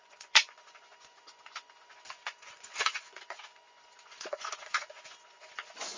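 A utility knife slitting the tape along the seam of a large cardboard box: a string of sharp clicks and scrapes. The cardboard flaps are then swung open, with a stretch of rustling near the end.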